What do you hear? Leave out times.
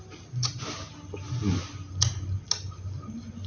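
A person eating rice and krupuk crackers by hand, chewing with a few sharp, wet clicks and smacks of the mouth.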